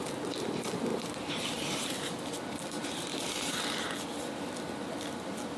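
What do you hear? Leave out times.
Silicone spatula mashing and scraping soft butter cookie dough around a glass bowl, working in strawberry jam.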